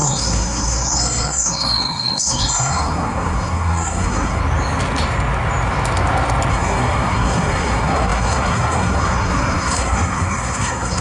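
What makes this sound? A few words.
songbird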